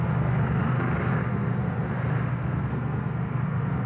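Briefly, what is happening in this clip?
A car driving along a road: steady engine and tyre noise.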